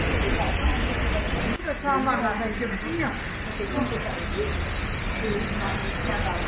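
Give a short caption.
People talking nearby, not close to the microphone, over a steady outdoor hiss.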